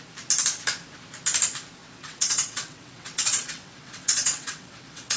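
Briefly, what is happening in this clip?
Post-war Hornby tinplate clockwork locomotive being wound up.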